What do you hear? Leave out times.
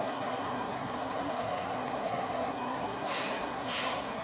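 Steady hum and whine of workshop machinery with several steady tones.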